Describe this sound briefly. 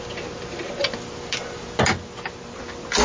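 A few faint clicks.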